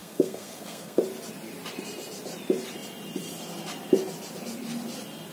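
Marker writing on a whiteboard: a string of short squeaks and taps, one for each stroke of the letters, coming at irregular intervals.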